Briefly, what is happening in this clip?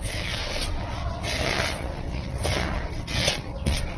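A hand rubbing and stirring a dry mix of semolina, rice flour and plain flour in a plastic bowl.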